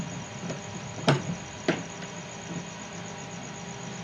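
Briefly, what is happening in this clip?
Irregular clicks, taps and knocks of metal parts and a screwdriver being handled inside a microwave oven's chassis while a new magnetron is fitted. A steady hum runs underneath.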